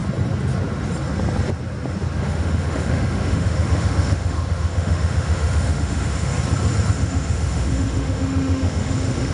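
Amtrak passenger train passing close by: coaches rumbling and clacking over the rails, then the trailing GE P42 diesel locomotive's engine adding a deeper drone and hum as it goes past in the second half.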